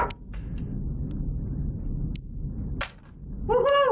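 A small model lander dropped onto a hard floor, landing with a single sharp tap about three seconds in and giving a little bounce. A few faint clicks come before it.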